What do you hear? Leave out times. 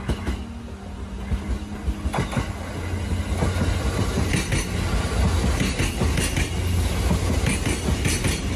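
JR East E261 series Saphir Odoriko limited express passing through a station without stopping. A rumble builds as it nears.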